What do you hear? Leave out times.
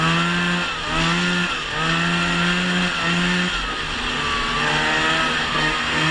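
1971 Ski-Doo TNT 640 snowmobile's two-stroke engine running under way.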